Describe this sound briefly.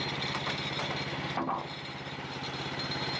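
Gas engine of a Norwood LumberMate LM29 portable bandsaw mill running steadily.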